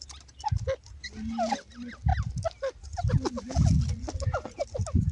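Grey partridges (teetar) calling with short chirps and soft notes, repeated irregularly. Low rumbling thumps come and go, loudest toward the end.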